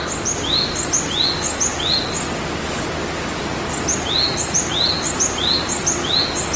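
A small songbird repeating a two-note phrase, a short high note followed by a lower one, about one and a half times a second. It sings in two runs, with a pause a little over one and a half seconds in. A steady low background rumble runs underneath.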